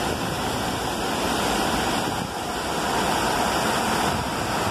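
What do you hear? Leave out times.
River water pouring over a concrete dam weir and cascading down its stepped face: a steady rush of falling water, with wind buffeting the microphone.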